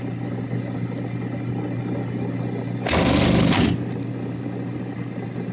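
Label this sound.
sewing machine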